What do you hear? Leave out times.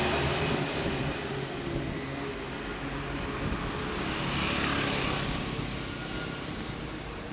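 Cars driving past on the road one after another.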